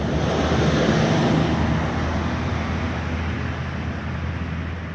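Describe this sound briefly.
Road traffic.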